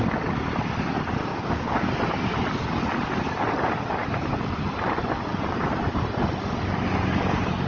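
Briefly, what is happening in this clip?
Riding a motor scooter in traffic.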